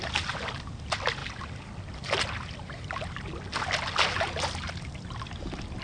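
Water splashing and sloshing in irregular bursts around a man standing waist-deep with a landing net, over a low steady rumble.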